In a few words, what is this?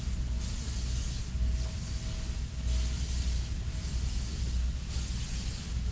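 steam locomotive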